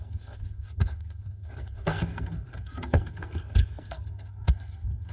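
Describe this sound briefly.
Concrete blocks being handled and set on a block wall: a handful of sharp knocks and scrapes of block against block.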